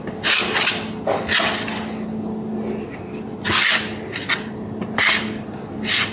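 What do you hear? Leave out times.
Hands pressing and rubbing marinated chicken fillets into dry flour in a large metal pan.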